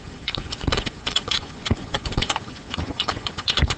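Computer keyboard typing: a run of irregular, fairly faint key clicks that starts about half a second in.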